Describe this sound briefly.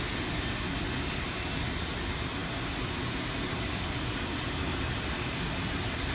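TIG welding arc running steadily on a carbon steel pipe during a fill pass, an even hiss.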